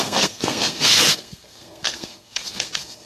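A CD in its plastic jewel case being handled: rustling and rubbing for about a second and a half, then several sharp plastic clicks.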